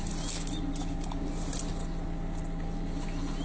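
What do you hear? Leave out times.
A vehicle engine idling steadily.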